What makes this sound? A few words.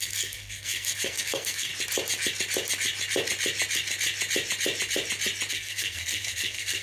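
toy motor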